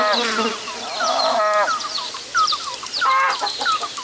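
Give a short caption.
Domestic hen clucking.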